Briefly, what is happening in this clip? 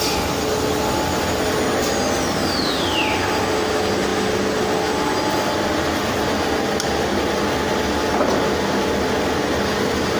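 Weeke Venture 113M CNC machining center running with a loud, steady machine noise and a steady hum.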